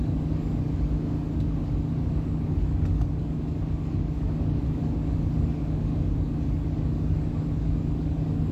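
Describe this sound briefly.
Steady drone of a car in motion heard from inside the cabin: engine and tyre-on-asphalt noise with a constant low hum.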